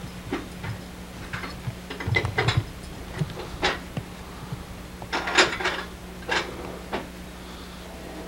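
Scattered clicks, knocks and clattering at an irregular pace, thickest about a third of the way in and again past the middle, over a steady low hum.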